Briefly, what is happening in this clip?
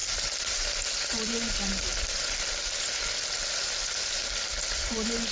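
Food deep frying in hot oil in a pan: a steady, medium-strength sizzle made of dense fine crackles.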